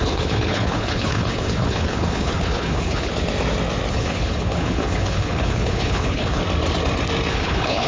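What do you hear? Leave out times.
A small motorized power tool, such as a chainsaw, running steadily at a distance.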